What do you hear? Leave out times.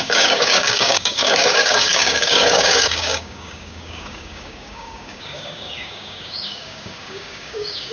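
Granulated sugar poured from a clay bowl into an aluminium pot of liquid.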